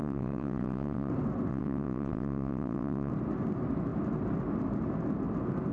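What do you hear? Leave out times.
Boeing 757-300 jet engines at takeoff power, heard inside the cabin: a loud, steady low roar mixed with rushing air as the airliner leaves the runway and climbs.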